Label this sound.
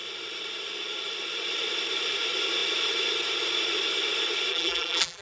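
television static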